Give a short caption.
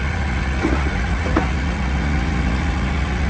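Case 1840 skid steer loader's diesel engine running steadily while the loader arms are raised and lowered, the engine note shifting a little as the hydraulics take load.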